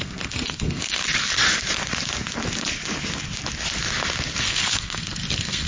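Small stick campfire crackling with frequent sharp pops, and a burst of crinkling and rustling as something is handled about a second in.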